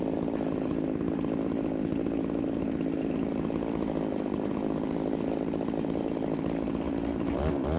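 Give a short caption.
Stihl MS880 and MS660 chainsaws driving a double-ended chainsaw mill through a large oak log.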